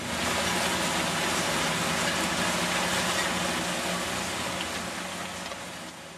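Road-repair machinery running on a concrete highway work site: a steady engine hum under a broad, noisy rush. It fades out over the last second or two.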